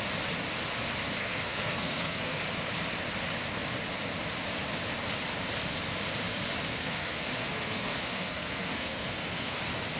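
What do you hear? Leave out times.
River in flood spilling over a mill dam and churning through white-water rapids below it: a steady, loud rush of water that never lets up.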